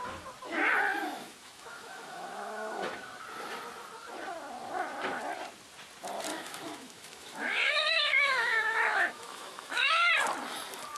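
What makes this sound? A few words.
cat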